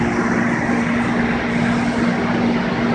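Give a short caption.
Inside a LYNX light rail car running along the track: a steady hum with two held low tones over even rolling noise.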